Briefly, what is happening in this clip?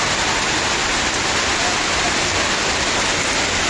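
Steady rain falling on rooftops and wet ground: a continuous even hiss, with a few faint drop taps on top.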